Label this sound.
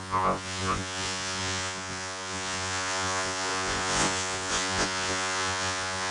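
ski rail slide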